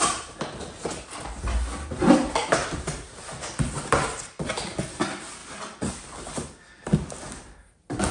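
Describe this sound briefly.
Cardboard box being opened by hand: the flaps scrape and rustle as they are pulled up and folded back, with several knocks against the box.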